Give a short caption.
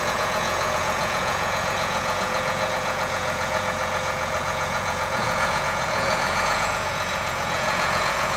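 John Deere 8235R tractor's six-cylinder diesel engine running steadily, with a steady whine over the engine note.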